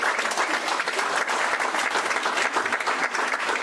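Theatre audience applauding: many hands clapping in a dense, steady wash at full strength.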